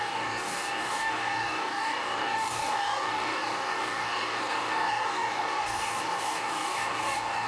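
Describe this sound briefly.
Small airbrush air compressor's motor running steadily, with groups of short hisses as the airbrush sprays a light base coat of silver paint.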